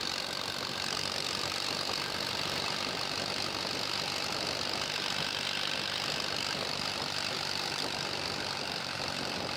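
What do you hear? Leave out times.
Allis-Chalmers WC tractor's four-cylinder engine running steadily as the tractor drives along the road.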